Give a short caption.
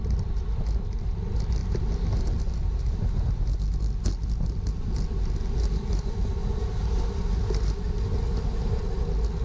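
Steady rumble of wind and road noise from a road bicycle ridden at racing speed in a pack, heard on a GoPro's microphone, with scattered short clicks and rattles from the bike throughout.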